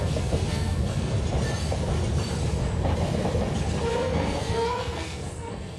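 Norfolk Southern train's cars rolling over the rails, with short wheel squeals as it rounds a curve; the sound fades out near the end.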